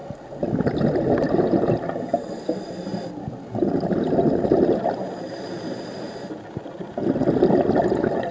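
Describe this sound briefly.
Scuba breathing through a regulator, heard underwater.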